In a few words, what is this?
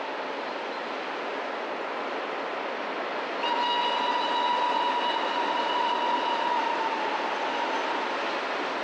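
steam whistle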